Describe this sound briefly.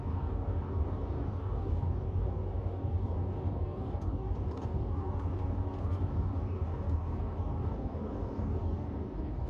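Semi truck's engine and road noise heard inside the cab while cruising, a steady drone with an engine hum.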